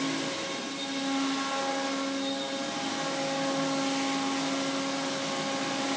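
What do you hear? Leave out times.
Omnitech Selexx Pal CNC nested-base router cutting parts out of a sheet panel: a steady spindle whine over a constant rushing hiss.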